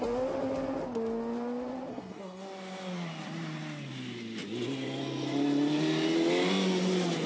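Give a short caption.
Peugeot 207 rally car's engine at full throttle, climbing in pitch and dropping sharply at each upshift.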